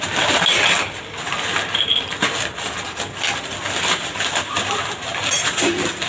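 A small plastic packet being handled and worked open, with scattered rustling and clicking and two sharper clicks, about half a second in and near the end.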